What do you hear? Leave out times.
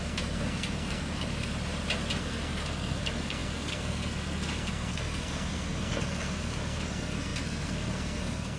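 Steady hum of machinery engines at a placer-gold wash plant (excavator and high-banker equipment running), with scattered sharp clicks over it.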